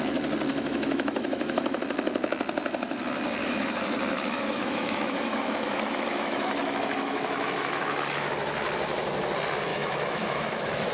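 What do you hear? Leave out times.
Turbine-powered Hiller helicopter flying low overhead and past: steady rotor and engine noise with a thin, high turbine whine.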